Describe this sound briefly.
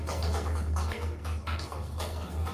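A marmot chewing soft durian flesh: irregular wet smacking and munching clicks, over a low steady hum.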